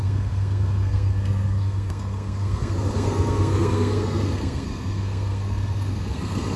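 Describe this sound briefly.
City road traffic: a steady low hum and road noise.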